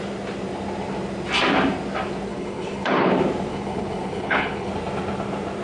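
Wooden cup blanks being taken off an overhead rack and set down on a wooden platform. There is a short scraping knock about one and a half seconds in, a sharp wood-on-wood knock about three seconds in, and a lighter knock about four and a half seconds in, over a steady low hum.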